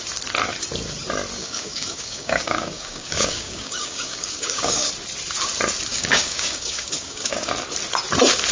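Wild boar and their piglets calling while the piglets jostle to nurse from a lying sow: short, scattered calls, the loudest a pair about eight seconds in, over a steady hiss.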